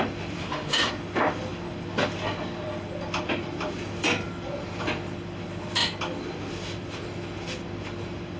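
Sharp, unevenly spaced clicks and creaks from a triceps bar worked as a wrist roller, its chain hauling a stack of iron weight plates of about 600 kg; a brief squeak about halfway through. A steady low hum runs underneath.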